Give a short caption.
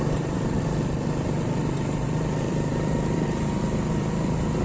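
An engine runs steadily with a low, even hum under a constant rushing noise, like a vehicle moving along.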